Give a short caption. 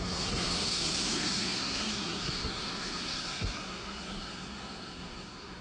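A vehicle passing by.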